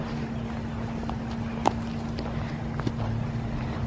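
Footsteps on grass: a few light clicks, the sharpest about two seconds in, over a steady low rumble and a faint steady hum.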